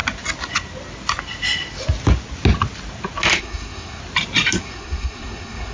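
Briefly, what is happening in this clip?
Scattered small clicks and taps of a smartphone's removed back cover and frame being handled on a rubber repair mat.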